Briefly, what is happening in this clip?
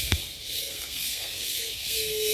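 Outdoor ambience: a steady high hiss.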